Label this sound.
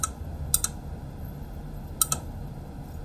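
computer mouse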